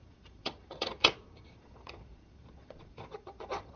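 Sharp clicks and knocks of a circuit board being worked loose and lifted out of its metal housing. The loudest knock comes about a second in, with a cluster of lighter clicks near the end.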